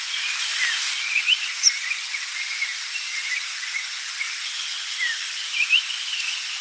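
Outdoor forest ambience: scattered short bird chirps and trills over a steady hiss.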